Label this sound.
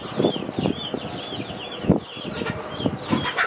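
chicken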